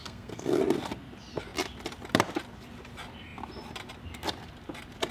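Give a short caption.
Knife cutting open the top of a cardboard box.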